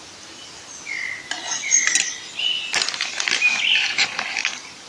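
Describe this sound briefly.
Songbirds singing in the woods, short chirps and whistled phrases, with a few sharp clicks of a metal spoon against an aluminium camping pot as soup is eaten.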